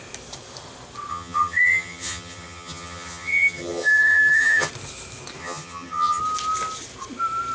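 A person whistling a slow tune softly to themselves, a few separate held notes, one longer than the rest. A few light taps of card and paper being handled.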